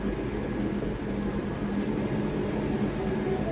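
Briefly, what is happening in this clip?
Steady low hum and hiss of room noise.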